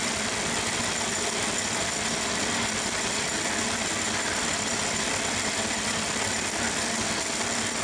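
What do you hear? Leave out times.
Bosch MRD6A102 six-cylinder magneto being spun on a magneto test stand, with the drive running steadily and the magneto firing sparks across the stand's gap points in a rapid, continuous machine chatter.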